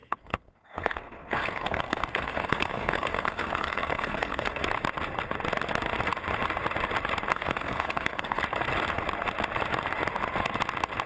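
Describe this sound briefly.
Traxxas radio-controlled truck driving over grass, heard from a camera mounted on the truck.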